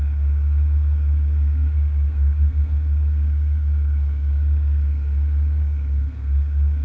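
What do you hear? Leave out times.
Alfa Romeo GTV6's Busso V6 idling, heard at the exhaust as a steady low note.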